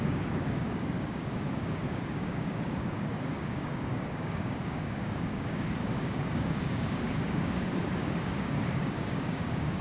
Lüdao Township, Taitung County - Environmental sounds
Environmental sounds, sound of the waves
Zoom H2n MS +XY
Taitung County, Taiwan, October 2014